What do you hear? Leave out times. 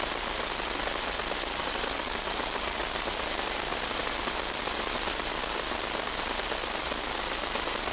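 Steady hiss of static with a thin, high steady whine on top, from an analog 1.2 GHz FPV video link's audio channel that carries no sound of its own.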